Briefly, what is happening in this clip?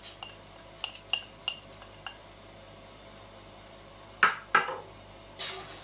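Metal spoon and small dishes clinking lightly several times while spices are spooned into a pan of oil.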